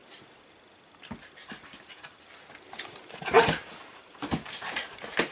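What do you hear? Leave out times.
Shetland sheepdogs playing.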